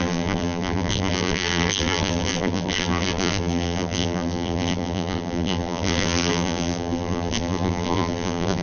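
Someone chewing a fast-food sandwich, with scattered crinkles and clicks from its paper wrapper, over a steady low hum inside a car.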